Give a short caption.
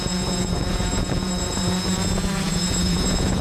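Quadcopter's electric motors and propellers buzzing in flight, with a steady hum and a high whine.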